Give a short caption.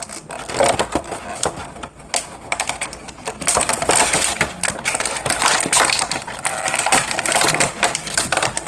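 Stiff clear plastic toy packaging crackling and clicking as it is handled and pried apart, a run of quick crackles and snaps.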